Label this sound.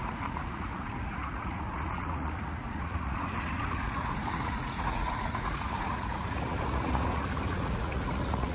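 flood water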